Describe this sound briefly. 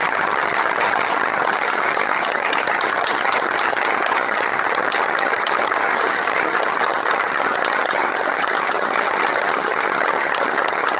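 Applause from a chamber full of legislators: many people clapping their hands together in a steady, dense patter of claps.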